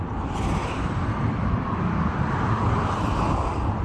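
Steady rumble of road traffic crossing the bridge deck overhead, swelling about two to three seconds in as vehicles pass.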